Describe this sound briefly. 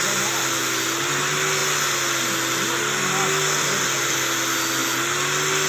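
Angle grinder running with a wire cup brush against the cast aluminium housing of an electric forge blower, scrubbing it clean: a steady whine with a slight rhythmic waver in pitch over a continuous rasping scrape.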